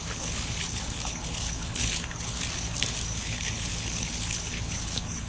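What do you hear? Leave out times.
Water spraying from a garden hose: a steady hiss.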